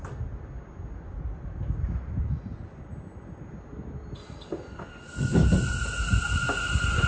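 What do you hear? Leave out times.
R211A subway train starting to move out of the station.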